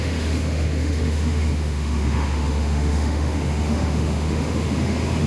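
Diesel engine of a JCB crawler excavator running with a steady low drone as the machine tracks across a ditch.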